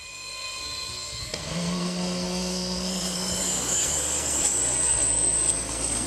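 Bell 206 JetRanger helicopter's turboshaft engine starting up: a turbine whine climbing steadily in pitch as it spools up. A fast rhythmic pulsing comes in near the end as the rotor gathers speed.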